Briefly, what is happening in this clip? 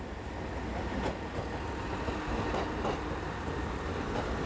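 JR West KiHa 189 series diesel multiple unit rolling slowly past: its diesel engines running with a steady low rumble while the wheels clack irregularly over rail joints and points.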